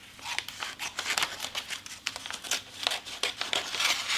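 Glossy wrapping paper crinkling as it is handled around a gift box, with many small sharp crackles. About four seconds in, scissors start sliding through the paper in one long, continuous cut.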